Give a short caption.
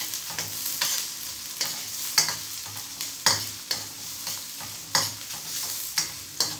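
Small onions and green chilies frying in hot oil in a pan, stirred with a spatula that scrapes and clicks against the pan.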